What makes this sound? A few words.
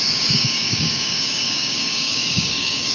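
spray can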